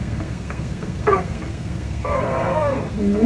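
A month-old baby fussing faintly: a short cry about a second in, then a longer whimpering cry of about a second near the end.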